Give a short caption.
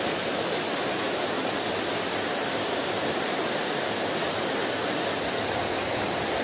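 Waterfall cascading over boulders: a steady rush of falling water.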